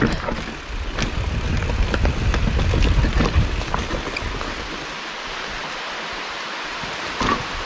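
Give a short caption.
Nukeproof Scout hardtail mountain bike ridden over a rooty, rocky trail: a low rumble with tyres and frame rattling and sharp knocks from rocks and roots.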